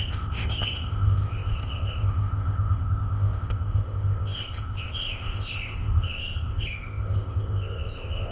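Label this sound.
songbird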